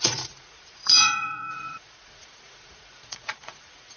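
Small toy cars clattering as a hand rummages through them in a plastic bowl, with one sharp metallic ding about a second in that rings for under a second, then a few light clicks near the end.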